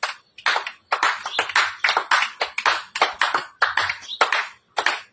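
Several people clapping their hands, about four claps a second, the claps overlapping a little unevenly.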